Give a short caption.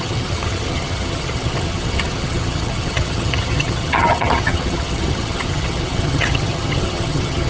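Hands working paper and clear tape: scattered small clicks and crinkles.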